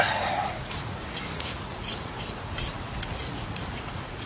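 A hand digging and scraping in loose garden soil: irregular soft scratchy rustles with a few sharp ticks.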